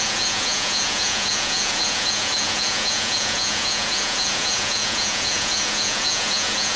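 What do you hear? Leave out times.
Burgsmüller L5.4 thread-whirling head cutting a helical screw element: a loud, high-pitched squeal that pulses in a steady rhythm as the cutters bite.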